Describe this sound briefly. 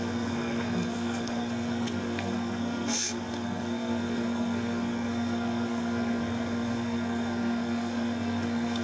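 Cordless drill/driver running, driving screws as a replacement compressor contactor is fitted, over a steady hum.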